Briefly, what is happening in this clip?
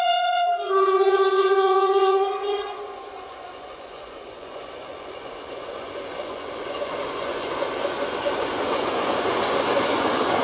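An SM42 diesel-electric locomotive hauling passenger coaches runs past with a steady rumble.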